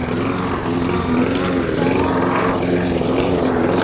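Walk-behind gasoline lawn mower's small engine running steadily while mowing grass, its pitch wavering slightly.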